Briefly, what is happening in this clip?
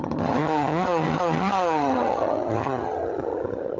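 Two-stroke engine of a Stihl MS270 chainsaw, freshly ported in the lower transfers and just re-tuned at the carburetor, idling steadily.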